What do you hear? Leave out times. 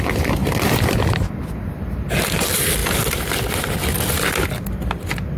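Foil-lined bag of Wise lightly salted potato chips crinkling as it is handled, with the chips rustling inside.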